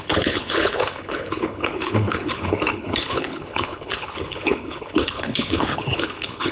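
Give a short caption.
People eating fried chicken drumsticks: a constant stream of wet chewing, crunchy bites and lip smacking, with quick irregular clicks.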